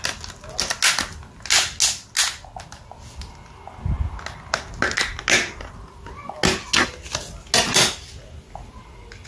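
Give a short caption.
Plastic back cover of a Vodafone Android phone being pried and snapped off by hand: a run of sharp, irregular clicks and snaps.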